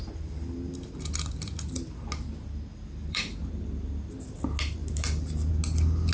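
Scattered small sharp clicks and taps of a Samsung Galaxy A8 (2018) frame and its replacement LCD screen being handled and fitted together by hand. The loudest click comes about halfway through, over a low steady hum.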